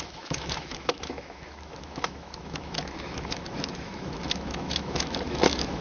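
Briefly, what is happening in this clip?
Mountain bike riding along a woodland trail: many irregular sharp clicks, crackles and rattles from the tyres on the trail and the bike's parts, over a steady low rumble.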